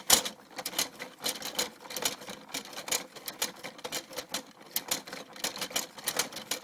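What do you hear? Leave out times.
Plastic mechanism of a Hot Wheels Car Wash playset rattling and clicking as the clear wash drum spins around the car.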